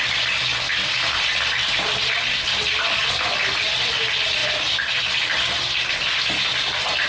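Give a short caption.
Hot oil in a wok sizzling steadily around a whole fish and garlic cloves as they fry: a dense hiss with many small crackles and pops.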